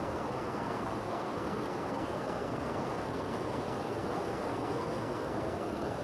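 Fast mountain torrent rushing and splashing over boulders and small cascades: a steady, even rush of water.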